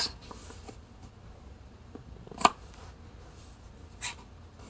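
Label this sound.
book page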